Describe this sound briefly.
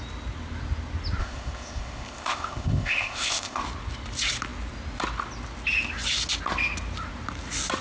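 Tennis balls being hit by rackets and bouncing on a hard court during a baseline rally.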